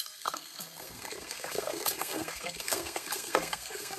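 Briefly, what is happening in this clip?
Water splashing and sloshing in an aluminium pot as rice is washed by hand under an outdoor tap, in uneven swells with scattered sharp clicks and knocks.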